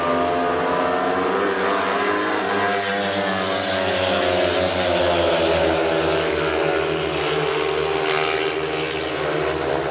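Speedway machines racing round the track: several engines at high revs, their pitch rising and falling together as the riders go through the bends and straights.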